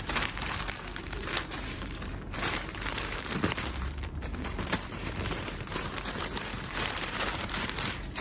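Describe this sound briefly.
Thin clear plastic packaging bag crinkling as it is handled and opened to pull out a soft knitted item.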